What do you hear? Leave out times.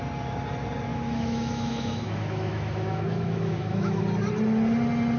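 An engine running.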